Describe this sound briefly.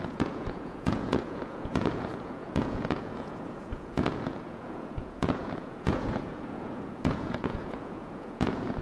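Aerial firework shells bursting one after another in dozens of sharp bangs.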